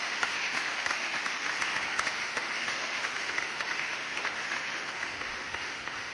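Applause from an audience, many hands clapping at once, dying down gradually toward the end.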